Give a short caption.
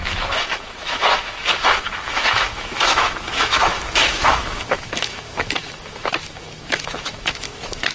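Footsteps on a stone and gravel footpath and steps, a run of short scuffs and clicks at a walking pace.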